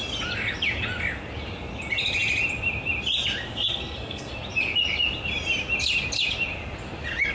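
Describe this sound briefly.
Nightingale singing.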